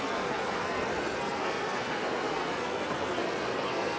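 Shallow rocky stream running fast over stones and small rapids: a steady, even rush of water.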